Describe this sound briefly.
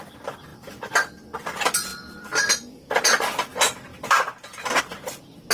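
Steel aerator parts (tine assemblies and brackets) being lifted out of a cardboard box and set down on a concrete floor: a long irregular string of metal clanks and clinks, some ringing briefly.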